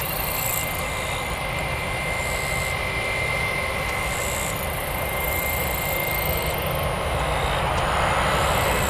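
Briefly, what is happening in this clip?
Jet engines of a Boeing 767 on landing approach, heard from afar.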